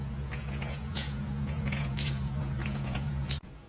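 Scissors snipping through scrap fabric in a series of short, sharp cuts over a low steady hum; it all stops abruptly near the end.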